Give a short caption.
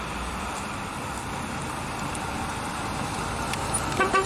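Street traffic with an Ikarus 280 articulated bus's diesel engine drawing near.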